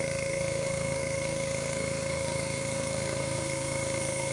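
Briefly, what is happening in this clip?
Compressed air hissing steadily from an airbrush-style air gun as it blows wet acrylic pour paint across a canvas, with a steady tone running under the hiss.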